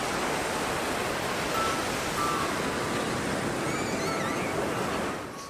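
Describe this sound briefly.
Ocean surf.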